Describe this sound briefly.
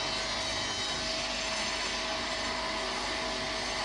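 Pilous ARG 200 manual pivot band saw running, its blade cutting through metal stock as the saw bow is lowered: a steady sawing noise with an even tone running through it.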